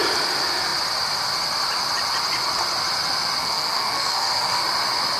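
Steady evening insect chorus, a continuous high-pitched drone, over a faint even hum of distant traffic.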